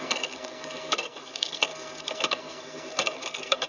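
Tap water running into a stainless steel sink while glasses and cups are rinsed and set down, with about half a dozen sharp clinks of glass and metal against each other and the sink.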